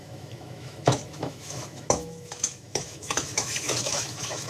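Sugar being mixed with a hot water and sour cream mixture in a stainless steel bowl: scattered knocks and clicks against the metal bowl starting about a second in, then wet, gritty scraping and squishing of the sugar.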